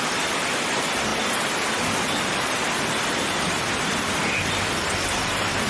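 Heavy rain falling steadily, an even dense hiss; a low rumble of thunder starts to build near the end.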